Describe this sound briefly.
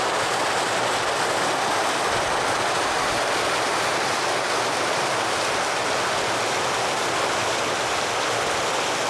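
Small mountain stream splashing down between boulders in a little cascade.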